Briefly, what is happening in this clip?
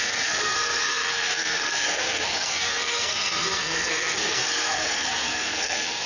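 Electric shearing handpiece running steadily, its cutter and comb cutting through thick llama fleece: an unbroken hissing buzz with a faint steady whine underneath.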